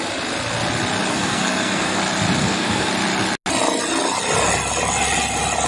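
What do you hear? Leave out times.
Sewing machine running fast while stitching machine embroidery, a rapid needle clatter over a steady hum.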